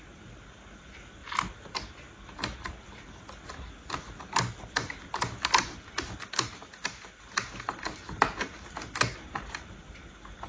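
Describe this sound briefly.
Small screwdriver fastening a screw into the Dyson V11 battery pack's plastic housing: faint, irregular light clicks as the tool turns and re-grips.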